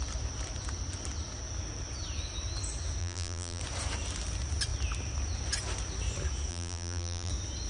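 Outdoor forest ambience: a steady high-pitched insect drone with a few faint, falling bird calls, two sharp clicks about halfway through, over a low steady rumble.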